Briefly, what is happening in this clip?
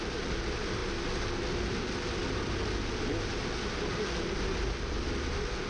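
Steady noise inside a car driving in heavy rain: tyres on the wet road and the engine, with rain on the car.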